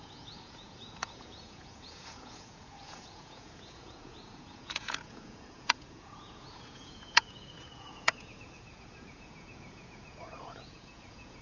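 Outdoor ambience with a few sharp clicks or snaps and some brief rustling. In the second half a long pulsed trill slowly falls in pitch.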